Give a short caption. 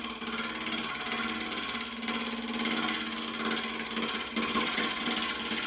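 Half-inch bowl gouge cutting into a dry chokecherry blank spinning on a wood lathe at about 1200 RPM, roughing out a tenon. After a couple of light taps.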